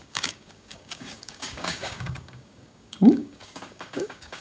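A hand-held stack of trading cards being shuffled through, card edges sliding and snapping against each other in a scatter of faint soft clicks. A brief rising vocal sound, like a short hum, about three seconds in.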